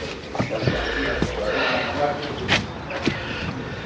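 Footsteps and scattered sharp knocks on a flat roof, with faint talk in the background.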